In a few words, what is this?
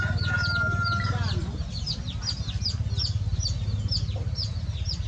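chicken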